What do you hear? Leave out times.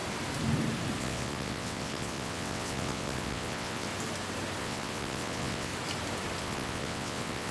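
Heavy rain falling steadily on a concrete patio, leaves and water surfaces, an even hiss throughout.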